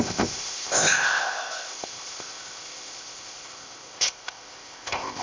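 A few sharp clicks and a short breathy hiss, then near the end the starter begins cranking the 1981 VW Rabbit's four-cylinder diesel engine. It is a rhythmic chug of about five strokes a second, a cold start after glow-plug preheating on a car that has sat for four months.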